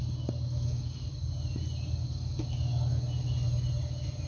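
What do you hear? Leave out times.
Insects trilling steadily in several high tones.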